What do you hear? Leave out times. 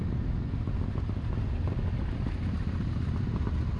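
Motorcycle running on the road, a steady low rumble.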